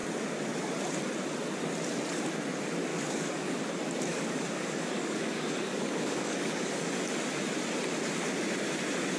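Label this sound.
ocean surf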